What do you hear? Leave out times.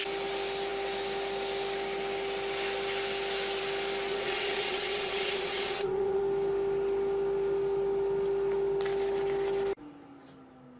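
Wood lathe running with a steady motor hum while sandpaper held against the spinning wooden workpiece gives a loud, steady hiss.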